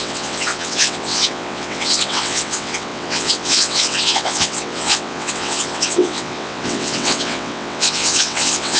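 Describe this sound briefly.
Aluminium foil crinkling and rustling as it is torn open and pushed aside with metal spoons, with a few sharp clinks of the spoons against a steel plate.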